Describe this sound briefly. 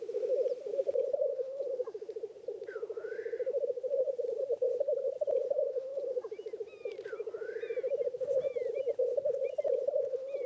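Black grouse cocks bubbling at a lek: a continuous, low, rolling cooing chorus.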